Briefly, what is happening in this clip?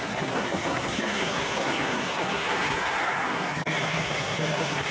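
Torrential rain pouring down on pavement and standing water, with runoff rushing into a flooded storm drain.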